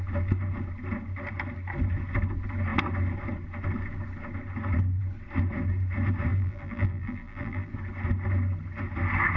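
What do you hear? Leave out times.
Wind buffeting the camera microphone and water rushing and slapping along an MC-Scow sailboat's hull as it sails, with occasional sharper splashes.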